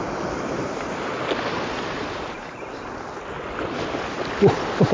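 Sea waves washing over shoreline rocks, with wind on the microphone, a steady rush. A few brief sharp sounds come near the end.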